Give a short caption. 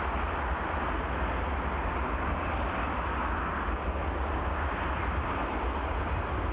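Jet engines of a Fokker twin-jet, mounted at the rear, running loudly and steadily as the plane rolls away down the runway.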